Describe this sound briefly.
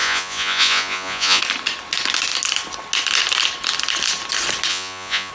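Crinkling of a small plastic drink pouch squeezed and rolled up in both hands to press out the juice while drinking from it, an irregular run of sharp crackles.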